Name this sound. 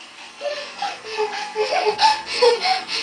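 child laughter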